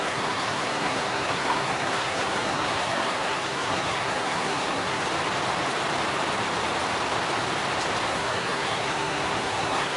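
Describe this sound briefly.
Steady rain falling: an even hiss with a few faint, scattered drop ticks.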